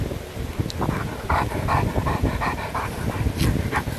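A Newfoundland dog panting faintly in short, even breaths, about three a second, starting about a second in.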